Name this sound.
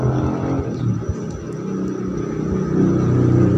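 vehicle engine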